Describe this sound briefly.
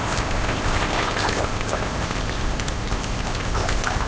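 Small waves lapping and splashing against the hull of a pedal fishing kayak, in uneven washes.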